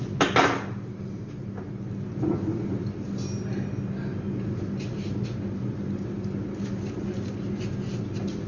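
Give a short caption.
Flower stems and tools being handled at a glass vase on a stone counter: scattered light clicks and knocks over a steady low hum.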